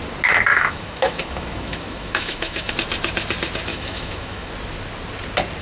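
Plastic spice shaker of dried basil being handled and shaken: a short scrape and a click, then a quick run of light ticks for about two seconds as the herb is shaken out, and a single click about five and a half seconds in.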